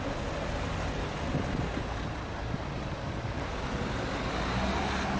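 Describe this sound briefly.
Road traffic on a city street: cars running and moving, a steady rumble without any single standout event.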